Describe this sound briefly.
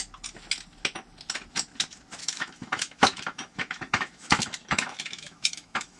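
Irregular metallic clinks and taps of steel gear-train parts and hand tools inside an open tractor transmission case as the countershaft is worked into place.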